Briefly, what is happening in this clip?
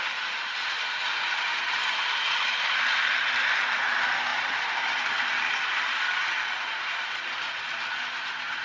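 Battery-powered toy locomotive running on plastic track: the steady whirring rattle of its small motor and plastic gears.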